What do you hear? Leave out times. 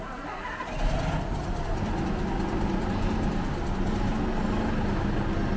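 Heavy truck tractor's diesel engine being started.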